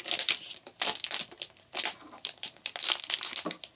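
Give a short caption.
Protective plastic film being peeled off an iMac's glass screen: irregular crackling and crinkling of the thin plastic, coming in spells with brief pauses.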